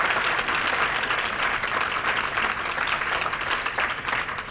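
Audience applauding, a dense patter of many hands clapping that tapers off toward the end.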